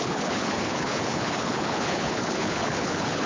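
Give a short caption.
Waterfalls and whitewater cascades rushing over granite boulders, a loud steady rush of falling water.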